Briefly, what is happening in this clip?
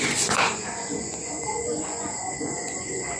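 Steady high-pitched insect trill, like crickets.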